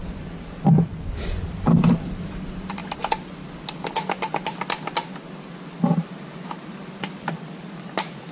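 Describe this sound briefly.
Hard plastic clicks, knocks and scrapes as a black plastic roof-rail base is handled and pressed onto a truck roof.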